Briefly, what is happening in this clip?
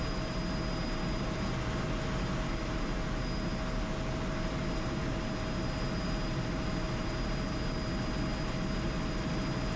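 Helicopter in flight heard from inside the cabin: a loud, unchanging rotor and engine noise with a steady whine running through it.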